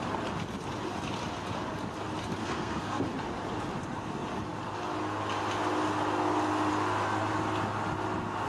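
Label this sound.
diesel engine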